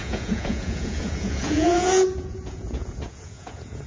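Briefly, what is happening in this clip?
Harz narrow-gauge steam trains in a station: a steady low rumble with clanks and knocks and steam hissing.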